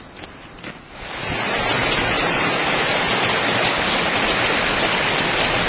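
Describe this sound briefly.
A few faint footfalls on a gravel trail.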